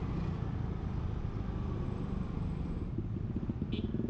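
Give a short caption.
Motorcycle engine running steadily while riding slowly in traffic, its pitch rising and falling a little with the throttle, amid the noise of other motorcycles and cars.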